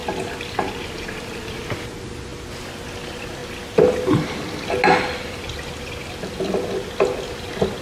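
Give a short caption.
Oil dripping and trickling from a tractor housing into a container below, with scattered metal clicks and knocks from an adjustable wrench working a nut.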